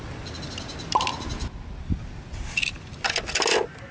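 Die-cast toy minicars being handled and set into a plastic toy car-carrier case: a sharp click with a short ring about a second in, a soft knock, then a burst of small clattering and scraping as a car is slid into a plastic shelf slot.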